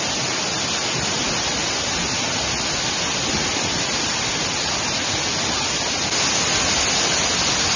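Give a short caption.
Steady, dense rush of falling water from a mountain stream waterfall, even and unbroken.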